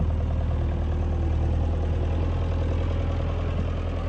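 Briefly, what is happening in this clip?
JCB 3DX backhoe loader's diesel engine running steadily with a low, even hum.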